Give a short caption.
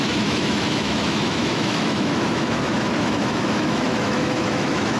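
Combine harvester running steadily.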